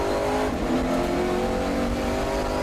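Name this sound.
race car engine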